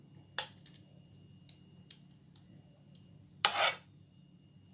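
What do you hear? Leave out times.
Metal spoon clinking and scraping against cookware while spooning and spreading minced-meat tomato sauce over lasagne sheets in a glass baking dish. About six short, sharp clinks at irregular intervals over a steady low hum.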